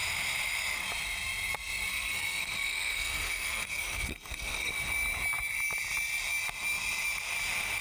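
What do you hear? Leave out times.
Zipline trolley pulley running along the steel cable, a steady high whine over the rush of wind on the microphone.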